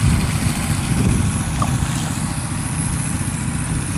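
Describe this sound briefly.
A small engine running steadily at an even pitch.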